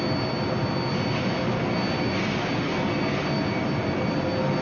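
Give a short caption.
Induction heating furnace and steel forging line running: a loud, steady machine noise with a constant high whine over it and a few light clanks.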